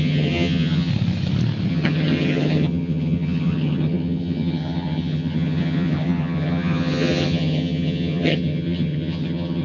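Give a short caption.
Motocross dirt bike engines revving hard, the pitch repeatedly climbing and dropping as the bikes accelerate and shift around the track.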